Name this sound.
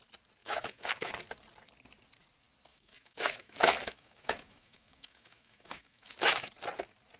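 card pack wrapper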